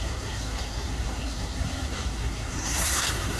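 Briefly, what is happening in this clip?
RC rock crawler with a Castle 2280kv brushless motor whirring in short bursts as it crawls over stacked rocks.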